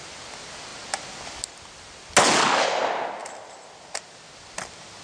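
A single pistol shot from a Glock 27 in .40 S&W about halfway through, ringing out and fading over about a second. A few light clicks of the pistol being handled come before and after it.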